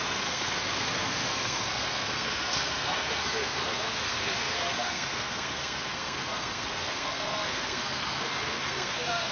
Machinery Construction working
Construction saw basic-waveform machinery
basic-waveform, Construction, machinery, saw